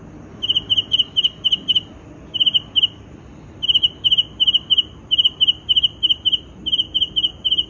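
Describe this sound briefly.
A single insect chirping.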